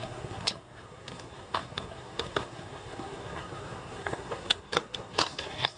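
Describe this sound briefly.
Close-up eating sounds: chewing and lip-smacking as a man eats rice and pork trotter with his fingers, with many short wet clicks and smacks. A faint steady hum runs underneath.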